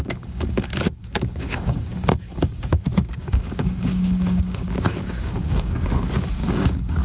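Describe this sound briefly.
Deep, loud bass playing through a 2004 Lincoln LS THX sound system's newly installed rear-deck speakers and subwoofer.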